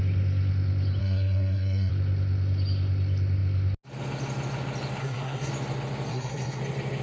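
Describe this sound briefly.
Steady low hum of an idling engine, broken by three brief, abrupt gaps.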